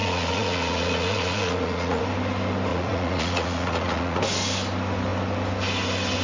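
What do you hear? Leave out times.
Circle sawmill at work sawing cross ties: over a steady low machinery drone.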